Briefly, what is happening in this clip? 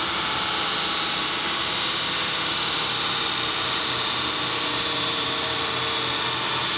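Steady, even drone of a Peugeot 306 running on chassis dyno rollers together with the large cooling fan, holding one pitch with no revving.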